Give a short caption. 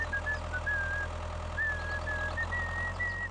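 A tractor engine running steadily at a low idle-like chug as a mini toy tractor pulls its loaded trailer. A thin whine over it steps up and down in pitch.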